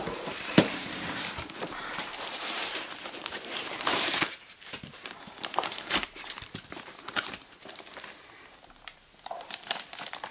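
Plastic wrapping and foam packing blocks crinkling and rustling as a laptop is unpacked from its box, with a sharp knock about half a second in. The handling is busiest in the first half and thins out to scattered rustles and clicks later.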